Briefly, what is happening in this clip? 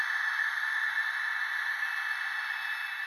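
Sound decoder in a Trix N-gauge model of the DB class 210 locomotive, which has an added gas turbine, playing its running sound through a tiny loudspeaker. The sound is a steady, thin hiss with no bass, and a faint whistling tone comes and goes.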